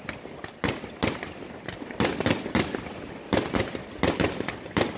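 Aerial firework shells bursting in quick succession: about a dozen sharp bangs in clusters of two or three, each trailing off, with fainter pops in between.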